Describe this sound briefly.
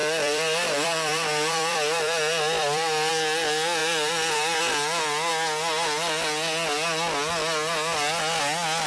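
Boston Dynamics BigDog robot's small two-stroke engine, which drives its hydraulic pump, running with a steady chainsaw-like buzz whose pitch wavers constantly as it walks.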